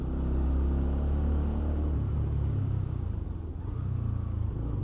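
Benelli BN125's 125 cc single-cylinder engine running steadily while the motorcycle is ridden at low town speed, with a brief dip in the engine note about three and a half seconds in.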